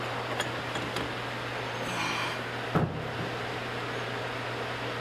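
Pipe wrench working a gas line fitting: a few light metal clicks, a short scrape just after two seconds, and a sharp knock about three seconds in. Under it runs a steady low mechanical hum.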